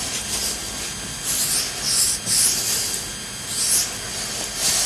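A cloth rag rubbing over the end of a rocket motor's liner tube, wiping off excess glue with acetone: a handful of short scrubbing strokes, unevenly spaced.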